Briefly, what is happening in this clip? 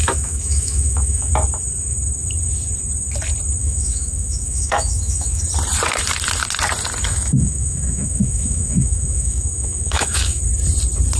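A steady, high-pitched chorus of insects.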